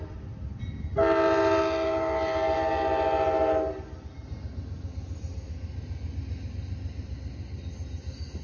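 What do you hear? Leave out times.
An Amtrak passenger train's multi-chime air horn sounds about nine long and short blasts for the grade crossing, the last one long.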